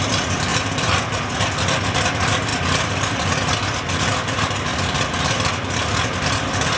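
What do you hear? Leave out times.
Full-bodied drag-racing car's engine running loud and rough at the starting line. After a brief drop it holds a steady low tone.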